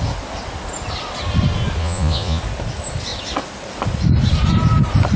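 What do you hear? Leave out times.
Outdoor ambience.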